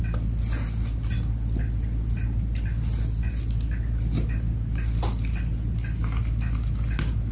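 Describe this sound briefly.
Soft chewing of a mouthful of okonomiyaki.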